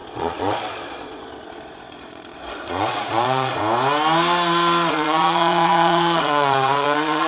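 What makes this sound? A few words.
chainsaw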